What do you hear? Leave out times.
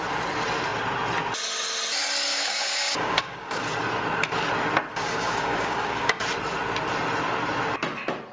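A bandsaw cutting through a thick block of wood in a string of short clips that start and stop abruptly.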